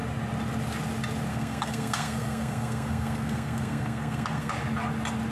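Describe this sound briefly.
A few light clicks.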